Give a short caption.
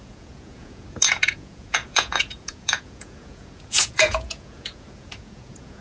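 A glass beer bottle handled close to a microphone: scattered sharp clicks and light taps on the glass at irregular intervals.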